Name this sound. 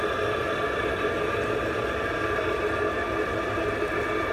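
model train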